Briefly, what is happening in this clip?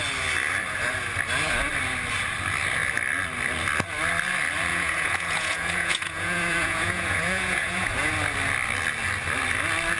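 Suzuki RM250 single-cylinder two-stroke motocross engine at race pace, its revs rising and falling over and over as the rider works the throttle and gears, with a few brief dips.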